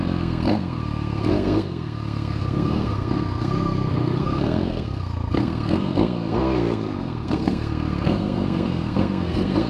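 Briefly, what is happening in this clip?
Small pit-bike-style dirt bike engine revving up and down over and over as it is ridden.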